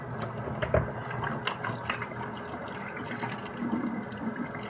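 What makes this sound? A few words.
water tap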